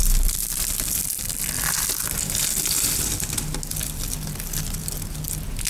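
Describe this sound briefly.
Dry soap curls crunching and crumbling as a soap-curl teddy bear is crushed: crisp, crackly crumbling.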